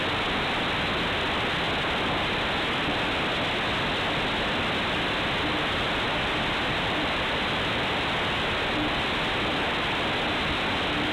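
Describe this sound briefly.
Loud, steady rush of air over a camera mounted under an aircraft's wing in flight, with a faint, steady engine hum underneath.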